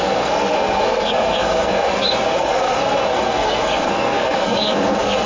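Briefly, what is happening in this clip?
Bald eagle hatchlings chirping while being fed: about a dozen short, high peeps scattered irregularly, over a steady rushing background noise.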